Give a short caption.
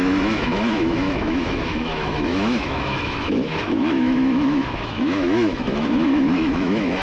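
Dirt bike engine revving hard under constant throttle changes, its pitch climbing and dropping again and again.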